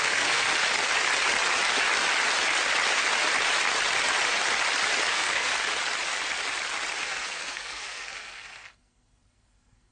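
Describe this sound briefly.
Studio audience applauding.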